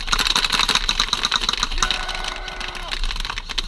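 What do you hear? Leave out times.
Airsoft rifles firing in full-auto bursts of rapid clicking shots.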